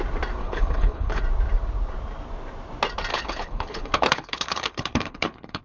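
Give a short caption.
A car rolls slowly over dry dirt and crushes objects under its tyres, with several bouts of sharp cracking and crunching over the low sound of the running car.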